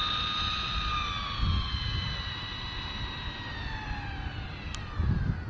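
High-pitched whine from the twin sensorless brushless motors and drivetrain of an Arrma Felony RC car, steady at first and then falling in pitch over about three seconds. Low gusts of wind buffet the microphone, with a single short tick near the end.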